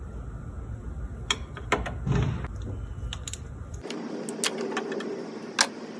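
Scattered small metallic clicks and knocks as a VVT solenoid is wiggled and pried out of its bore in a Subaru engine, with the sharpest click about five and a half seconds in. A low background rumble drops out about three and a half seconds in.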